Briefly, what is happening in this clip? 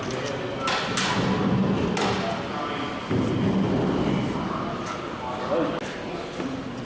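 Men talking indistinctly while they manhandle a heavy metal aircraft tailplane, with occasional knocks and thuds as it is shifted into place.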